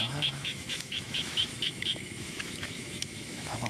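A calling insect chirping rapidly and high, about four chirps a second, stopping about two seconds in, over a steady low rumble.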